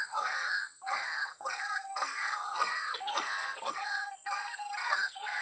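White-breasted waterhen calling: a repeated 'ruak' call, about two a second, on and on without a break.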